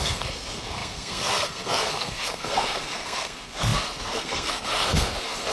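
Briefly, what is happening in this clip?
A sheet of snow sliding off a roof along a roof rake, a faint steady hiss.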